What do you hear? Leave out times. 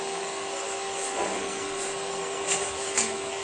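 A steady machine hum with a constant tone over an even hiss. Over it come a few faint light clicks and scrapes.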